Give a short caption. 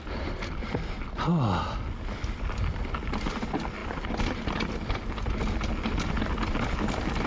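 Mountain bike riding fast over a rough dirt singletrack.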